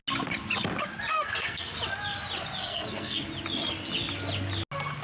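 Chickens clucking, with a long run of quick, high chirping calls through the middle. A single sharp knock comes about half a second in.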